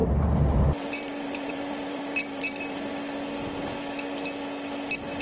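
Scattered light metallic clinks and taps of hand tools and small metal parts being handled, over a faint steady hum. A louder low rumble cuts off suddenly about a second in.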